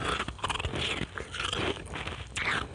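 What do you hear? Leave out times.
Blended ice being chewed in the mouth, close to an earphone microphone: a dense, irregular run of crisp crunches.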